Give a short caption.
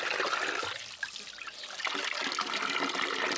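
Water poured from a ladle into an aluminium basin, splashing and sloshing as a large beluga fish head is rinsed by hand and lifted out dripping.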